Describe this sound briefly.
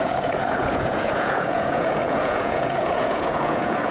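Skateboard and kick-scooter wheels rolling on an asphalt street: a steady rough rolling hiss with scattered small clicks and knocks.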